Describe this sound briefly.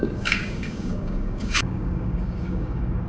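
Repair-shop background noise.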